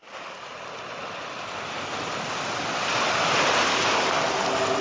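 A rushing noise that fades in and swells gradually, with a few steady held tones joining about four and a half seconds in.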